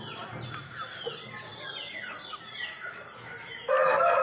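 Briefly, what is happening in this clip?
Young Aseel chickens peeping and clucking continually.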